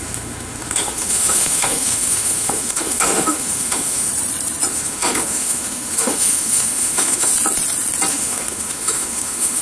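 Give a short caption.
Spice paste and ground spices frying in hot oil in a stainless-steel pot, sizzling, while a spatula stirs and scrapes the pot bottom in repeated short strokes.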